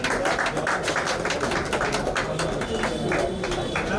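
Scattered hand clapping from a small crowd, irregular claps over indistinct chatter.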